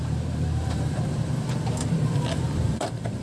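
Two sharp clicks a little over half a second apart, about two and a half seconds in, as a bare circuit board is handled on a wooden workbench, over a steady low hum.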